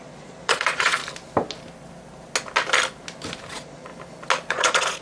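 AA batteries clicking and knocking as they are handled and pushed into a Sony DSC-H300 bridge camera's plastic battery compartment: a handful of short, sharp clicks spread irregularly through the few seconds.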